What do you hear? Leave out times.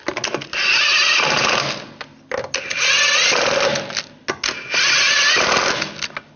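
Metabo cordless impact wrench running wheel lug bolts in snug.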